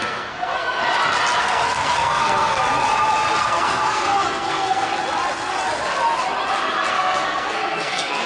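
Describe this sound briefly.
Indoor handball game sounds in a reverberant sports hall: the ball bouncing on the hall floor, overlapping shouting from players and spectators, and a few short high-pitched tones.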